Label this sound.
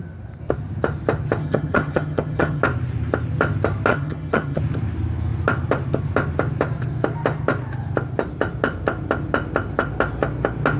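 cleaver chopping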